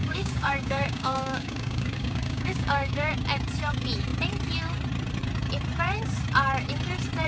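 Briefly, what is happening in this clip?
A young woman speaking, over a steady low drone of an idling engine.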